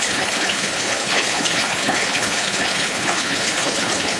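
Flood coolant pouring steadily from a fine nylon mesh strainer bag tied over a CNC mill's coolant nozzle and splashing down into the machine, a continuous even rush with a low steady hum beneath it.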